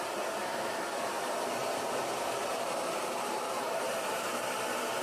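Handheld hair dryer running steadily.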